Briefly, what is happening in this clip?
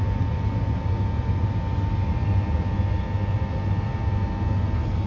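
Running noise inside a Queensland Rail NGR electric multiple unit carriage travelling at speed: a steady low rumble with a constant high-pitched hum over it.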